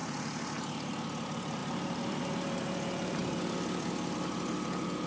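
2006 Jeep Wrangler's six-cylinder engine idling steadily, heard close from above the open engine bay, with a thin steady whine over the hum.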